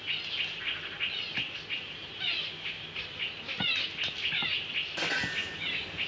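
Small birds chirping, with many short, high calls overlapping one another. A louder noise comes in near the end.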